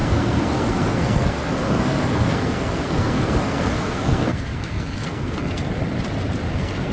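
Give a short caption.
Steady low rumbling noise with no clear pitch.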